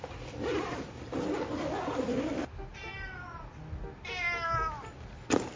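Domestic cat meowing twice in long, falling yowls, the protest of a cat being shut into a pet carrier. Before the calls, a rustling of the fabric carrier being handled; a sharp knock near the end.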